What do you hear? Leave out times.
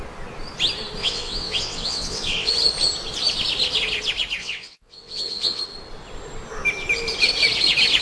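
Songbirds chirping and trilling in a busy chorus.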